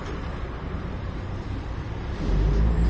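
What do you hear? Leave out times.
1993 Ikarus 280.49 articulated bus heard from inside the passenger cabin while driving: a steady diesel engine rumble with road noise.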